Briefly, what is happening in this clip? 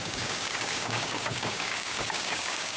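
Heavy rain pouring down steadily, a dense patter of many small drop impacts.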